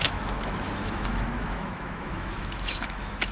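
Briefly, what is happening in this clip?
Vinyl wrap film crinkling and crackling as it is handled and crumpled by hand.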